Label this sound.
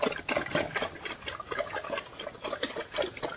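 pig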